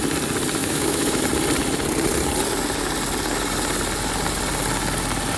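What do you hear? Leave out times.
Rotary surface cleaner on a steam pressure washer lance, spinning over wet slate roof tiles. A steady hissing, whirring noise from the spray jets, with a churning drone underneath.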